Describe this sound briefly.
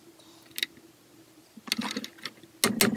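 Sharp metal-on-metal taps on an AK-type rifle's gas piston clamped in a vise while the new adjustable piston is being fitted.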